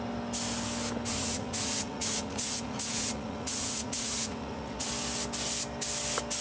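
Siphon-feed air spray gun spraying primer in many short hissing bursts as the trigger is pulled and released, with a steady low hum underneath.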